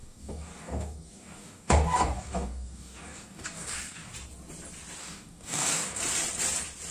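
Iron kadhai knocked and set down on a gas stove grate: a few soft knocks, then one sharp metallic clank about one and a half seconds in, followed near the end by a brief rushing noise.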